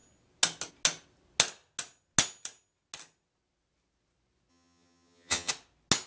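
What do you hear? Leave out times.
Hand hammer striking a steel hinge cold on an anvil, with a piece of pipe under it around the hole, to drive a round-head bolt home without flattening the hinge's curve. Sharp metallic blows with a short ring.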